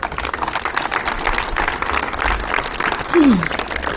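Audience applauding, many hands clapping unevenly, with a brief voice heard about three and a half seconds in.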